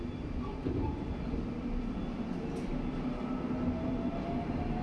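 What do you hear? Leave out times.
81-760A Oka metro train picking up speed, its traction drive whine gliding upward in pitch over the running noise, which slowly grows louder.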